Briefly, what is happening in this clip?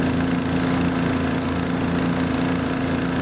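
An engine running steadily at a constant speed.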